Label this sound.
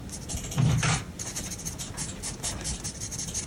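pencil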